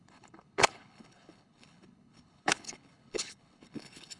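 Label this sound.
skateboard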